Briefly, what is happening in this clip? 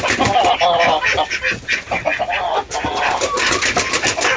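A mixed flock of hens and ducks calling over one another: hens clucking and ducks quacking in many short, overlapping calls.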